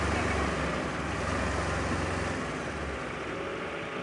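A vehicle engine runs hard with a steady low hum while a pickup stuck in mud is towed by rope and pushed free. The hum drops off about two and a half seconds in.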